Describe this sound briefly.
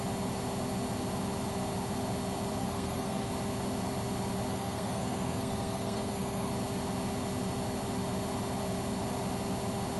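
Front-loading washing machine spinning its drum at a steady speed: a loud, even motor hum with a steady whine, running without pauses or tumbling knocks.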